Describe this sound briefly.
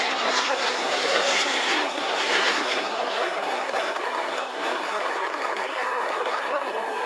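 Twin-engine jet airliner passing low overhead: a loud, steady jet roar.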